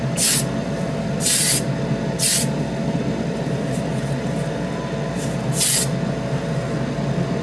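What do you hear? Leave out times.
Short hisses of paint spray, about eighteen brief bursts at uneven intervals, coating a small diecast toy part, over a steady low hum.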